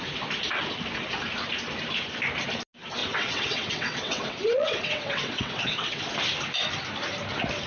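Steady background hiss during a meal, with scattered light clicks of spoons and forks on plates and a short vocal sound about four and a half seconds in.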